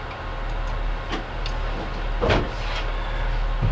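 Room tone: a steady low hum with a few faint short clicks, the clearest about two and a half seconds in.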